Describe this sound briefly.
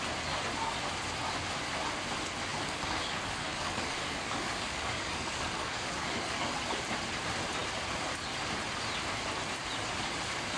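Steady rain falling on dense tropical foliage, drops hissing evenly on palm fronds and broad leaves.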